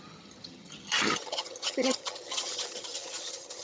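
A crunchy bite into a baked tortilla-chip nacho about a second in, then faint crisp chewing with many small crackles. A short closed-mouth 'mm' comes near two seconds.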